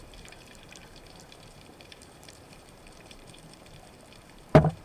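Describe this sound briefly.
Underwater sound through a camera housing: a busy spell of clicks, knocks and rushing water while a freediver handles a speargun.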